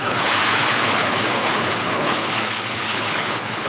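Steady rush and splash of seawater from a moving motorboat's bow wave, with a low motor hum underneath.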